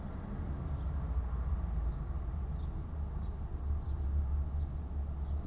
hoscheid, sound sculpture, lauschinsel - hoscheid, sound sculpture lauschinsel
a second recording of the same place, here with a new headphone application that is attached to the wooden tubes of the installation.
Projekt - Klangraum Our - topographic field recordings, sound sculptures and social ambiences